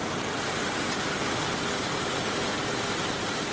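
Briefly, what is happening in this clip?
CLAAS combine harvester running steadily under load while it cuts wheat: engine and threshing machinery in one dense mechanical din.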